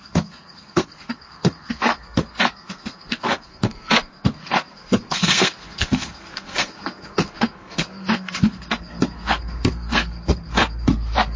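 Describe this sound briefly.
Trowel slapping dabs of tile-style adhesive onto a polystyrene insulation board and knocking against the adhesive bucket.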